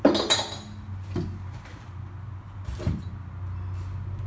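Metal hand tools clinking and knocking against each other and against metal: one sharp ringing clink a little under half a second in, the loudest, then a couple of quieter knocks, over a low steady hum.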